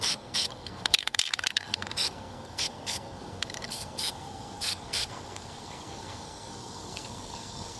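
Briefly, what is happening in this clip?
Aerosol spray paint can (Krylon) hissing in about ten short, quick bursts as paint is sprayed through a stencil.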